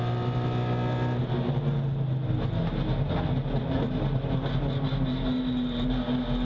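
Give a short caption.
BMW S54 3.2-litre straight-six of an E36 touring race car, heard from inside the cabin, revving up through the gears with about four quick sequential-gearbox upshifts.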